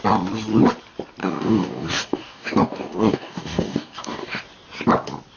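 Small white fluffy dog making a run of short vocal noises, each wavering in pitch, with a few sharper, louder ones among them.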